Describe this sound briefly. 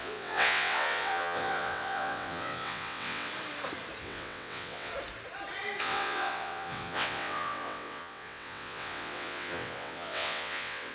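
Ice hockey rink during play: spectators shouting and calling out, echoing in the arena, broken by several sharp knocks of sticks and puck against the ice and boards.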